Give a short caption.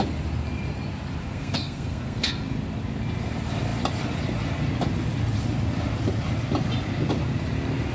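Street traffic ambience: a steady low rumble of passing vehicles, with scattered short clicks and knocks.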